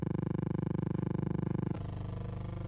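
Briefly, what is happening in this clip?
A steady, low buzzing hum at one constant pitch.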